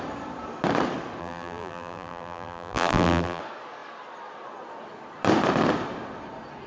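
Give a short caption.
Aerial fireworks bursting.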